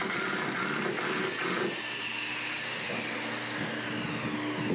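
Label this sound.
power tool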